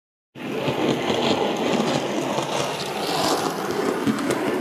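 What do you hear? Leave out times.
OO-gauge model steam tank locomotive, a Bachmann Fowler 3F Jinty, running on the track with a train of wagons: steady motor and wheel noise.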